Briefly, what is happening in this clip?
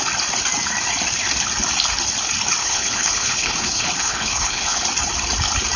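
Water pouring steadily from a pipe outlet and splashing onto rocks and into a shallow pool: an even, unbroken splashing hiss with no let-up.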